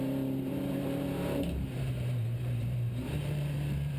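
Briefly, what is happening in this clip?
SEAT Leon Supercopa race car's turbocharged four-cylinder engine heard from inside the stripped cabin at racing speed, its note climbing and falling again and again as it pulls through the gears and slows for corners, over steady road and tyre noise.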